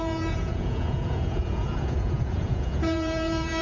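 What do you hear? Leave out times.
A vehicle horn blowing in long, steady blasts.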